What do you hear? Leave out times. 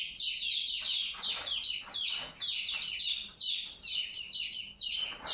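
Young chicks peeping continuously in rapid, high-pitched cheeps.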